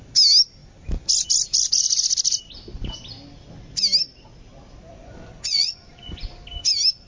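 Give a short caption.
Male olive-backed sunbird (sogon) calling.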